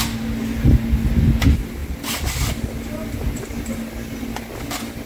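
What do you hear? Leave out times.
Workshop sounds: a few scattered knocks and clatters of handled metal over a steady low hum.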